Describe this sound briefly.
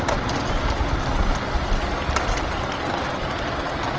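Wind and road noise of an electric scooter ride through traffic: a steady low rumble with a few short knocks and rattles.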